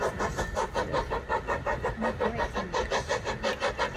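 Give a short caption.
Steam tank engine W11 Newport, an LB&SCR A1X Terrier, chuffing as it pulls away along the line.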